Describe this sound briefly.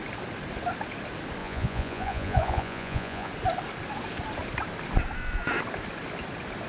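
Wild turkeys foraging.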